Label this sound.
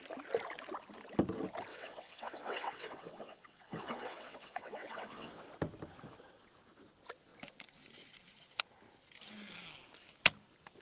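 kayak paddle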